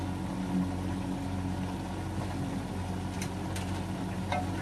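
Steady low mechanical hum, with a few light clicks about three and a half to four and a half seconds in.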